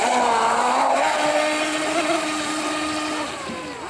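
Electric motor of a small RC speedboat whining at speed on the water, steady in pitch after a slight rise in the first second, fading as the boat pulls away near the end.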